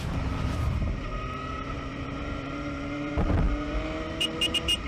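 A short explosion-like rumble at the start, then a motorcycle engine running steady and slowly rising in pitch. A brief loud thump comes about three and a half seconds in, and four quick high beeps near the end.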